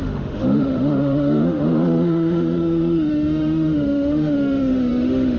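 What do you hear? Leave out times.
Yamaha enduro motorcycle engine heard close up from on the bike, revving up and dropping back over and over as the rider accelerates and changes gear.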